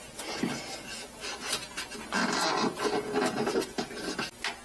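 Hands working on engine wiring under a mini truck: rubbing and scraping with scattered small clicks, and a louder scraping rustle about two and a half seconds in.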